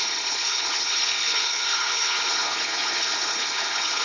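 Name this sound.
rotary tool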